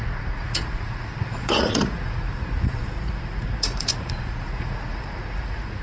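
A mower's plastic air filter housing creaking and clicking as it is worked loose by hand. There is a click just under a second in, then a scraping creak about two seconds in, then a quick run of sharp clicks about four seconds in.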